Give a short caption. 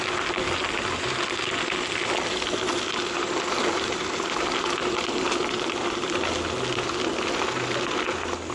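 Trek 4500 mountain bike's tyres rolling over a gravel trail: a steady crackle of loose stones with many sharp clicks scattered through it.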